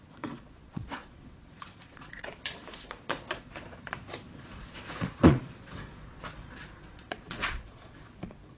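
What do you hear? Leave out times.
Scattered clicks, knocks and crinkles from plastic paint bottles and cups being handled and set down.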